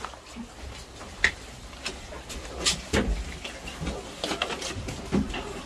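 Scattered light clicks and taps at an irregular pace, the sharpest about one and a half seconds in, over faint room noise.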